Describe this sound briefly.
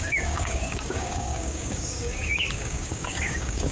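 Red-breasted parakeets feeding on sunflower heads.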